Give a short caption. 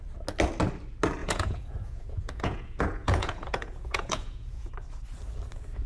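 Latches of a black hard-plastic equipment case being snapped open and the case handled: a string of sharp, irregular plastic clicks and knocks.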